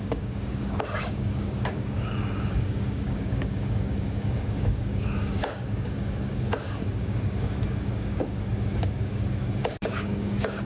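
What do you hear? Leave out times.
A steady mechanical hum with scattered clicks and knocks.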